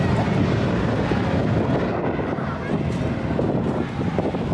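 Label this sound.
wind noise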